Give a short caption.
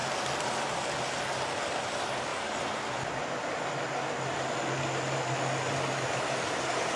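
Model railway trains running around the track: a steady whirr of small wheels on the rails and the electric motors, with a faint low hum.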